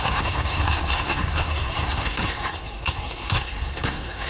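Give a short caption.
Chopsticks stirring and tossing black bean noodles with their thick sauce in a stainless steel pot over a lit gas burner.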